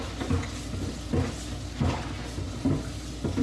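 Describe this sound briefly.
A container being washed out by hand in a kitchen sink: a string of irregular knocks and clatters as it is handled and scrubbed.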